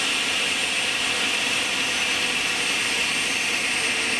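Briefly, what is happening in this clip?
Jet turbine running steadily: a high whine over a loud, even rush.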